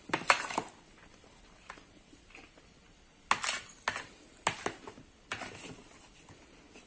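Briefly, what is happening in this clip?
A metal spoon clicking and scraping against a plastic food container and plate as curry is scooped out and served onto rice.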